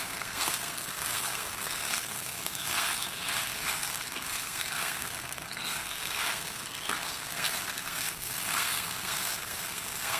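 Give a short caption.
Fried rice with egg and lettuce sizzling in a wok over a gas camping burner.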